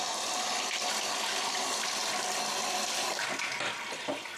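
Kitchen tap running steadily while hands are washed under it. About four seconds in the flow drops and short splashes and knocks follow.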